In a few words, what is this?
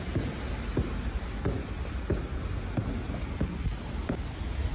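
thuds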